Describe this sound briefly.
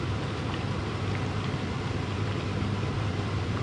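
Steady fan-like hum with a low drone underneath, unchanging.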